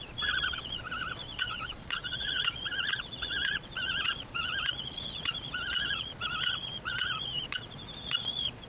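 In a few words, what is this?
kestrel chick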